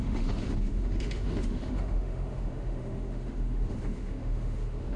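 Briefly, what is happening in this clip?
Car driving slowly up a rough, stony dirt track, heard from inside the cabin: a steady low engine and tyre rumble with scattered knocks from the bumps.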